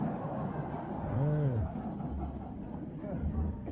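Studio audience laughing at a radio comedy broadcast, the laughter heavy for about two seconds and then thinning, with a man's laughing voice in the middle. A brief sharp sound comes just before the end. All of it is heard through the narrow, muffled sound of a 1940s broadcast recording.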